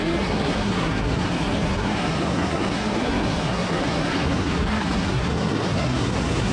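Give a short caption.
Steady rushing roar of a waterfall's falling water, even and unbroken.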